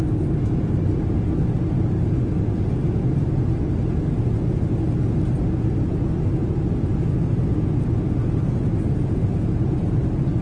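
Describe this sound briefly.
Steady low cabin rumble of a Boeing 777-300ER airliner, air and engine noise heard from an economy seat, with a few faint clicks.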